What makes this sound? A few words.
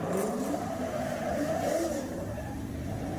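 car burnout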